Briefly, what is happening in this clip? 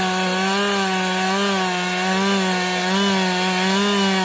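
Stihl MS 382 two-stroke chainsaw running at full throttle, ripping lengthwise through a jabon log.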